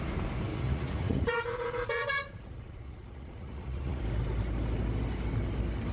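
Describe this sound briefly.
Truck engine and road noise heard inside the cab while driving, steady throughout.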